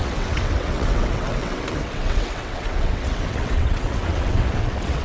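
Wind buffeting the microphone as a low, fluctuating rumble, over the steady wash of sea waves.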